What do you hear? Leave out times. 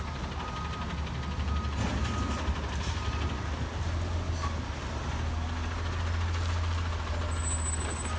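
Autocar WX64 roll-off truck's diesel engine running.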